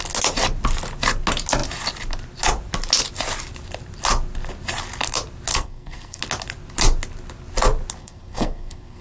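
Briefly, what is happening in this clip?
Clear slime mixed with red eyeshadow being stretched, poked and pressed by hand, giving many sharp sticky clicks and pops.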